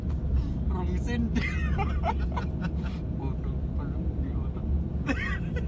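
Steady low rumble of a car's engine and tyres heard from inside the cabin while driving on a highway.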